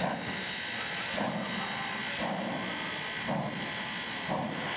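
1913 0-4-0 steam locomotive hissing steadily, with a rhythmic steam beat about once a second over the hiss.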